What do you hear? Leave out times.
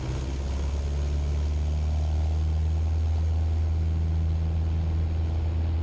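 Cessna 152's four-cylinder Lycoming O-235 engine and propeller running steadily while the aircraft taxis, heard from a camera on the outside of the fuselage.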